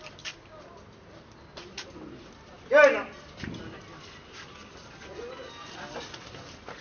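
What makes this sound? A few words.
voice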